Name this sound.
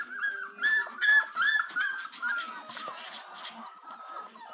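puppy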